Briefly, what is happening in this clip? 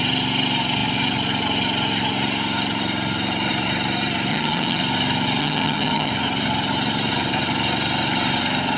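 Walk-behind power tiller's small engine running steadily while it tills a flooded paddy field.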